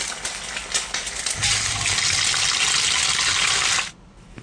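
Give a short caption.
Two long stretches of dense crackling, sizzle-like noise, each growing louder before it stops abruptly.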